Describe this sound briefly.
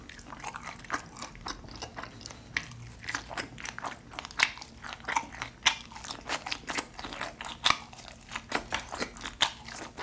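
A person chewing and eating, a steady, irregular run of quick mouth clicks and smacks with no talking.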